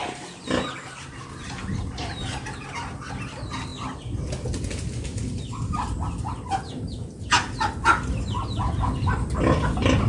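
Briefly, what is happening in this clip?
Sow and her newborn piglets grunting.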